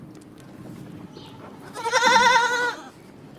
Gut Adolfshof, Hämelerwald - Zicklein
Junge Ziegen gleich nach der Fütterung.
Sony-D100, int. Mic.
17 April 2022, ~17:00